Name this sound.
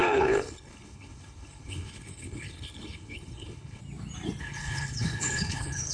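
cow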